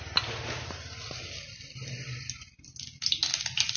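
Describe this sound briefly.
Cooking oil poured into a hot kadhai on a gas stove, over a low steady hum.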